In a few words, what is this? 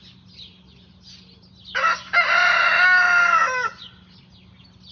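rooster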